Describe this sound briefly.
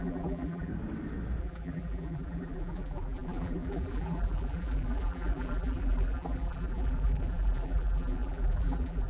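Land Rover Defender Td5's five-cylinder turbodiesel engine running as the vehicle crawls along a rough dirt track: a steady low rumble with frequent short knocks and rattles.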